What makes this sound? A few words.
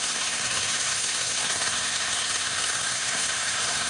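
air compressor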